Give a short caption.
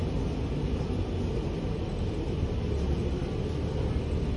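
Cabin of a Gillig Advantage transit bus under way: a steady engine and road rumble.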